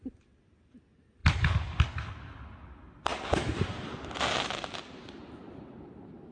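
Aerial fireworks going off: a sharp bang about a second in, another half a second later, then a third burst about two and a half seconds in, each followed by crackling that slowly fades away.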